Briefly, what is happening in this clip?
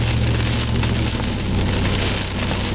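Heavy rain beating on a moving car's windshield and body, over the steady low drone of the car on the road; the drone shifts in pitch several times.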